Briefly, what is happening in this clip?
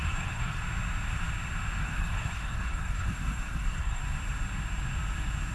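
Boeing 737-800's CFM56 jet engines at takeoff power: a steady, heavy roar with a deep rumble that slowly fades as the airliner moves away.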